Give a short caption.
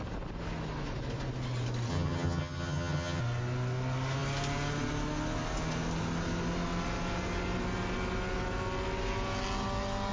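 Spec Miata's four-cylinder engine racing at high revs, heard from inside the car, with gear changes stepping the pitch.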